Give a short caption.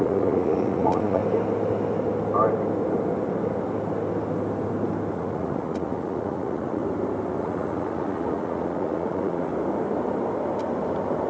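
Twin-engine jet airliner's engines running steadily at taxi power, an even continuous rumble.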